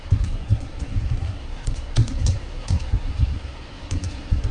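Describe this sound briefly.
Typing on a computer keyboard: irregular runs of keystroke clicks and soft key thuds as code is entered.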